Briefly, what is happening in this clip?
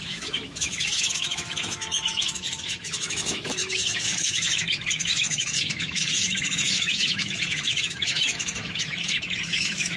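Many small birds chirping and twittering continuously, with a squawk here and there.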